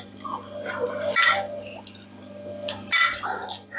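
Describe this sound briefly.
Close-up eating sounds: wet chewing and lip smacks as rice and curry are eaten by hand, with a few short clinks of a metal spoon against a glass serving dish.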